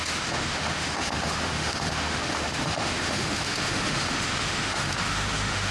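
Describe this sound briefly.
Vehicle driving over a rough gravel dirt track: a steady hiss of tyres on loose stones, with scattered sharp ticks of gravel striking the vehicle and a low engine hum that comes and goes.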